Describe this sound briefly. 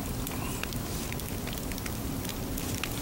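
Small open fire crackling, with scattered sharp irregular pops over a low steady hum.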